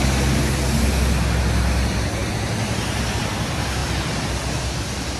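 Steady rushing noise of wind buffeting a phone microphone outdoors in wet weather, with a heavy low rumble that eases about two seconds in.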